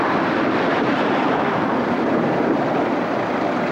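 Steady rumble of slow town traffic, a double-decker bus and cars driving along the street.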